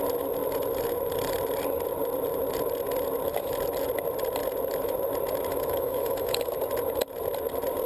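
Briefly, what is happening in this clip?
Steady wind rush and road noise of a bicycle being ridden, picked up by a handlebar-mounted GoPro.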